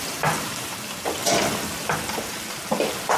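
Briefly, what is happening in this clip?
Sliced mushrooms frying in a pan with a low, steady sizzle.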